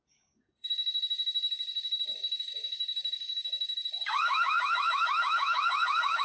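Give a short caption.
Water leak detector alarm going off because the water level has dropped below its probe.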